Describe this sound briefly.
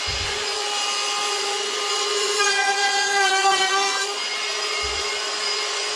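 Handheld router with a Roman ogee bit running at full speed, cutting a profile along the edge of a wooden board.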